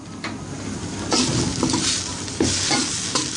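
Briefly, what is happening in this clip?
Chopped grilled chicken and herbs sizzling as they are stir-fried in a stainless steel wok, with a metal spatula repeatedly scraping and clicking against the pan.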